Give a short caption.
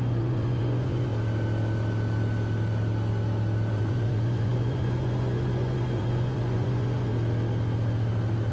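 Small airboat's V8 engine and propeller running steadily and loudly.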